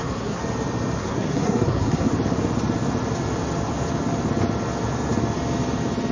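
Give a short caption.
Helicopter engine and rotor noise heard from inside the cabin in flight, loud and steady.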